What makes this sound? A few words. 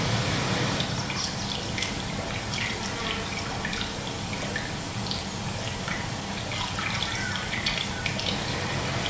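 dripping water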